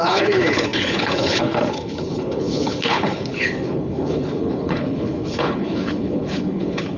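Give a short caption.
Irregular metallic clinks and knocks as bolts and nuts are taken off and refitted on a small steel trailer frame, over a steady low background noise.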